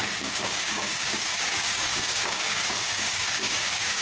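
Bitter gourd and potato palya sizzling in a pan with a steady hiss, while a spatula stirs and scrapes through it in short strokes.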